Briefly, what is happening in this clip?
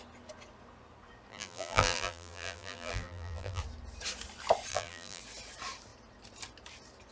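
Hands working a soundbar's housing and internal assembly apart.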